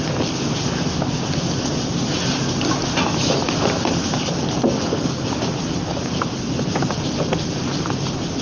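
Chalk tapping and scratching on a blackboard as formulas are written, with a few sharp taps around the middle, over a steady low room hum.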